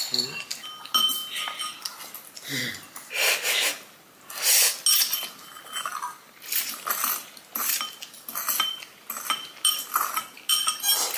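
Chopsticks and a fork clinking and scraping against ceramic bowls during a noodle meal, many short clinks, some with a brief ring, mixed with noodles being slurped.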